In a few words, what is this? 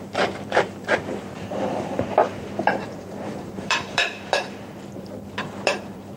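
pepper mill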